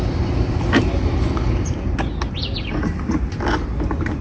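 Needle-nose pliers clicking and scraping against a plastic RV low-point drain fitting as they grip and twist it, with a few sharp clicks and a couple of short high squeaks, over a steady low rumble.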